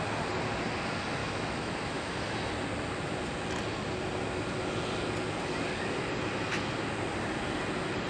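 Boeing 747-400F freighter's jet engines running steadily at low power as the aircraft rolls along the runway after landing: an even rush with a faint steady hum underneath.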